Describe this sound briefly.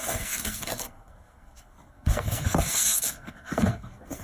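Cardboard packaging being handled: a paperboard box of sweets being slid and lifted about inside a cardboard box. The sound is irregular scrapes, rustles and light knocks.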